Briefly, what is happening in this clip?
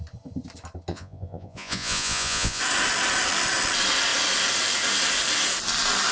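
A handheld power tool running in several long stretches.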